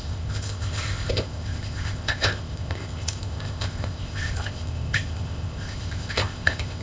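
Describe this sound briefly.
Small toy kitchen pieces clicking and clattering now and then as they are handled.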